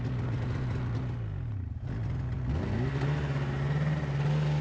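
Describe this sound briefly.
Snowmobile engine running under throttle, its pitch rising and falling as the throttle is worked.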